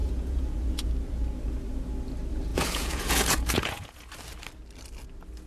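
Crinkling of the plastic wrap on toilet-paper multipacks, a rustle of about a second starting about two and a half seconds in with two sharp clicks. It plays over a low steady hum that stops near the end of the rustle.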